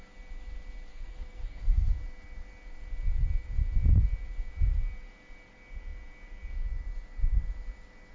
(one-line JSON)
{"title": "Bercylaan, Amsterdam, Nederland - Wasted Sound Construction Site", "date": "2019-10-30 11:43:00", "description": "Wasted Space\n‘‘The space platform offers a lot of waste. Maybe only consists of waste and objects (no waste). This could also be seen as Empty space and filled space. Unused space and used space. ........ Because all space has a potential use. All space can become the place or the space for a particular activity. This activity often is marked by the architecture.’’", "latitude": "52.39", "longitude": "4.90", "altitude": "3", "timezone": "Europe/Amsterdam"}